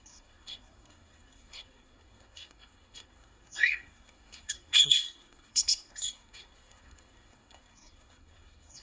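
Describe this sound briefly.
Small caged finches, zebra finches and red avadavats, giving short high chirps scattered all through, with a handful of louder, sharper calls at irregular intervals.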